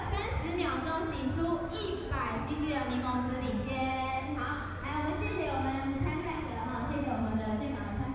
Taipei Expo Park - SoundWlak
Holiday Bazaar, Sony PCM D50 + Soundman OKM II